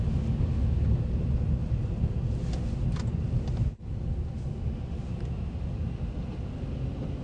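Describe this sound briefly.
Car driving at low speed, heard from inside the cabin: a steady low engine and road rumble.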